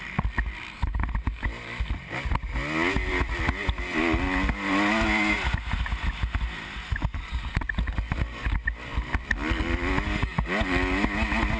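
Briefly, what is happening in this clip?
Dirt bike engine revving under load, its pitch climbing and dropping several times as it accelerates and backs off, heard from the rider's helmet camera with heavy wind buffeting on the microphone.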